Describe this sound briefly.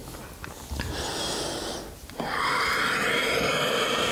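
A woman's slow, deep breaths, heard close on a clip-on microphone, as she holds a seated forward fold.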